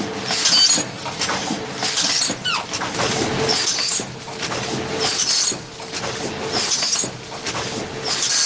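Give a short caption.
Automatic double-roll-film pouch packing machine running in its cycle.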